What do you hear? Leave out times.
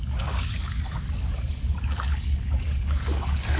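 Small waves lapping softly and irregularly at a pebble shore, with a steady low wind rumble on the microphone.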